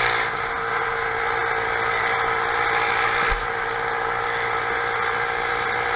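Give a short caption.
Small engine of a motorized bicycle running under way, cutting in abruptly.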